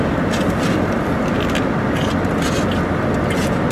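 Steady low hum inside a car cabin, with a few faint small clicks and rustles.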